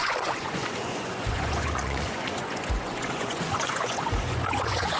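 River water running, with wind buffeting the microphone in gusts. Short splashes come near the start and again near the end as a small smallmouth bass is drawn in to hand.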